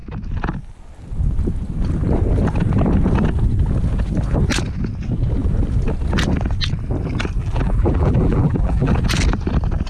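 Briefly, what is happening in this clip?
Mountain bike descending a muddy forest trail, heard from a helmet camera: wind buffeting the microphone over tyre noise on dirt, with frequent rattles, clicks and knocks from the bike over roots and bumps.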